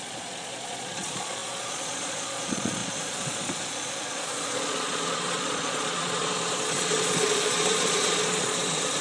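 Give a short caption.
Land Rover Discovery II engine running with the power steering pump's growl and whine, while the serpentine belt tensioner is worked with a breaker bar to test whether the noise comes from the pump.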